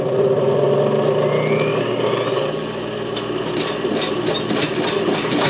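Industrial sewing machine's motor switched on and humming steadily, with a whine that rises as it spins up about one to two seconds in and then holds. A run of light clicks comes in the second half.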